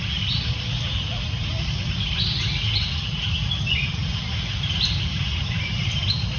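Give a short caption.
Many short, high-pitched animal chirps and squeaks, scattered throughout, over a steady low rumble.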